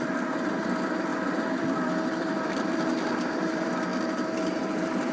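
Electric-converted Craftsman lawn tractor driving in second gear with the mower blades off: the Motenergy ME1004 electric motor and drivetrain running steadily, a steady whine over rough mechanical noise.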